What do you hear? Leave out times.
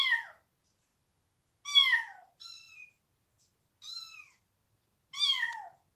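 Tiny kitten, about 400 g, meowing over and over.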